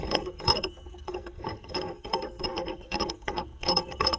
Morasko Nature Reserve - washer
a sound of a metal washer nailed to a wooden pole i found in the forest (sony d50)